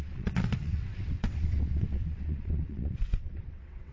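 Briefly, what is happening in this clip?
Daytime aerial fireworks.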